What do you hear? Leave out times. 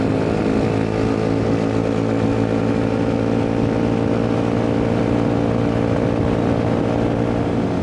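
150cc mini buggy engine running at full throttle in a drag race.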